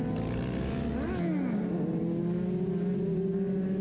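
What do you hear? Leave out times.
Motorcycle engines running on a street ride, their pitch rising and falling with the throttle over a low rumble.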